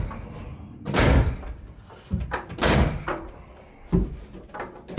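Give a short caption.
A series of loud, sharp knocks on the timber floor framing.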